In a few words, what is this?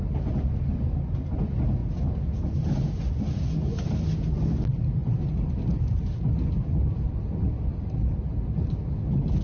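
train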